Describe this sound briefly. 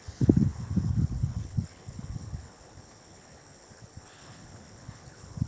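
A steady, high-pitched insect chorus.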